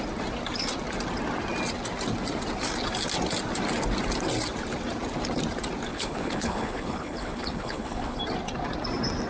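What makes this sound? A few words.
twigs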